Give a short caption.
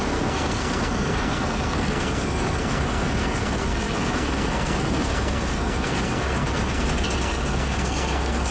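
Steady rumble of a Norfolk Southern freight train's diesel locomotives, led by an EMD SD70ACe, heard from a car driving alongside.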